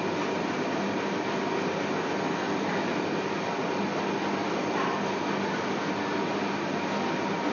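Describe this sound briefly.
Steady machine hum with a few sharp clinks of dishes and glassware.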